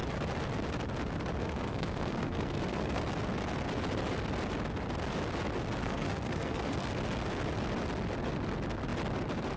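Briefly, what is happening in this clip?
Steady rushing wind and road noise from a car driving at highway speed, with wind buffeting the microphone.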